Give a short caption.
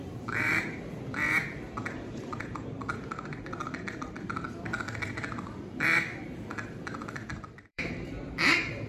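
Hand-blown mallard duck call imitating a hen's quacks: spaced single quacks.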